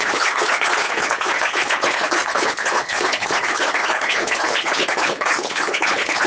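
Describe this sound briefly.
Audience applauding: many hands clapping in a dense, steady patter that starts suddenly as the tune ends.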